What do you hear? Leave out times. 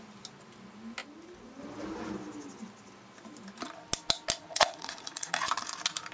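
Thin clear plastic bottle crackling and crinkling as a utility knife cuts around it.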